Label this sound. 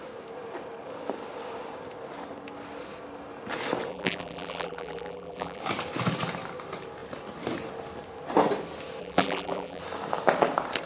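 footsteps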